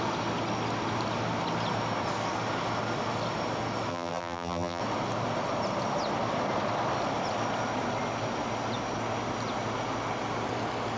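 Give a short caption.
Steady outdoor background noise with a low hum.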